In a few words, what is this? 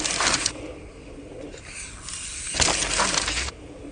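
bicycle tyres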